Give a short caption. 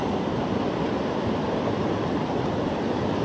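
River rapids rushing steadily.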